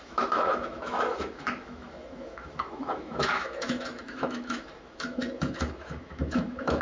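Light, irregular clicks, taps and scrapes of smart-deadbolt parts being handled against a door as the exterior assembly is fitted and its wire is fed through the bore hole.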